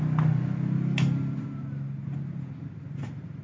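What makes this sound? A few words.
cutting machine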